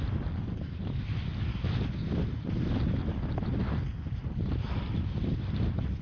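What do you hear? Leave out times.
Wind buffeting the microphone as a skier moves over open snow, a steady low rumble with the scrape and swish of skis and poles on the crusty spring snow mixed in.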